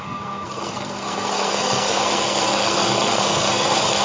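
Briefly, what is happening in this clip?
Electric sewing machine running at speed while stitching free-motion embroidery, a steady motor whine with the needle going.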